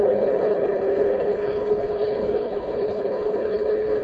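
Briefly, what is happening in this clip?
Steady static hiss on the police dashcam's audio feed.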